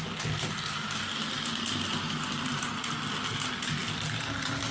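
Bachmann Ivatt 2MT 2-6-2 tank, an OO gauge model locomotive, running on track: a steady low motor hum with faint ticks. It runs okay now that it has new axles and new gears.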